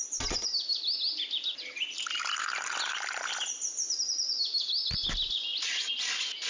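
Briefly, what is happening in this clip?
Small birds chirping and singing, over quick repeated scraping and clicking of a small metal spoon stirring cement in a steel bowl, with a few dull knocks.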